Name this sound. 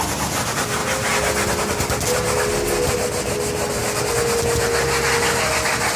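rubbing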